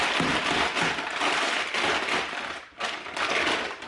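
Plastic bag of frozen mango crinkling as it is handled and pulled open, a continuous crackle with a short pause about three seconds in.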